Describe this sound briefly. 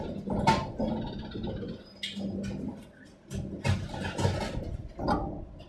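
Automatic concrete block-making machine working through a cycle: clanks and knocks of its moving parts.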